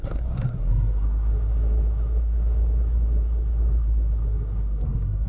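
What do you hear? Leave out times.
Car engine cold-started on a 42% ethanol–gasoline blend with coolant at about 12 °C: the starter cranks briefly.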